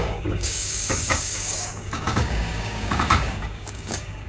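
Polyester sports jerseys being handled and shifted: a short steady hiss lasting about a second, then scattered rustles and soft knocks.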